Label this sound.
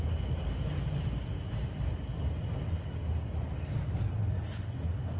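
subway train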